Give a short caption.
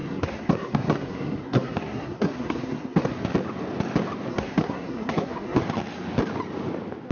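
Fireworks display.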